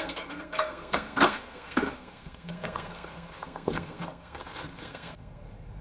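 Irregular clicks, knocks and rattles of objects being handled, with the sharpest clack a little under one and a half seconds in; the clatter dies down near the end.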